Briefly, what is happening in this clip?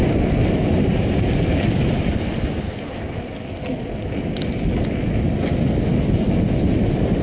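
Wind rushing over a helmet-mounted camera's microphone on a moving downhill mountain bike, with the rumble of the tyres rolling over the street.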